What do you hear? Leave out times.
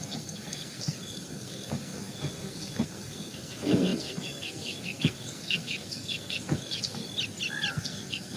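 Outdoor nature ambience: many short bird chirps in quick runs over a steady, pulsing insect trill, with a couple of brief low sounds in between.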